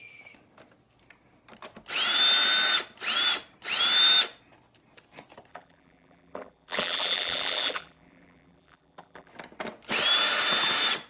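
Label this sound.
cordless drill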